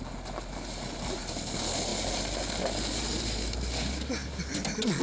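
Car engine running as it tows a sled across packed snow, under a steady rushing noise that grows louder about one and a half seconds in. A loud shout from a person near the end.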